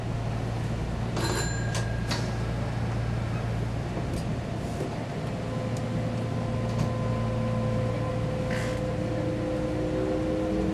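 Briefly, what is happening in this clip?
Kintetsu electric train heard from inside the car, running with a steady low hum.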